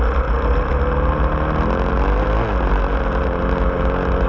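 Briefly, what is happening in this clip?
Engine of an off-road vehicle running steadily under way.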